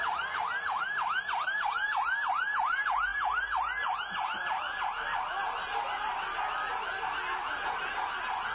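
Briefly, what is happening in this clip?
Fire engine siren in fast yelp mode.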